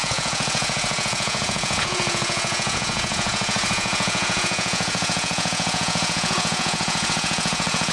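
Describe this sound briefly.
1947 Clifford Mk1 two-wheel tractor's J.A.P. engine running steadily under load while ploughing, with a fast, even firing beat.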